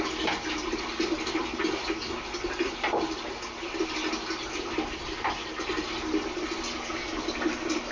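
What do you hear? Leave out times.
Aquarium water running and burbling steadily, with a few faint clicks scattered through it.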